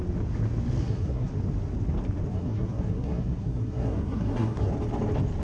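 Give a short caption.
Pontiac Sunfire hornet-class dirt race car's four-cylinder engine heard from inside the car while racing.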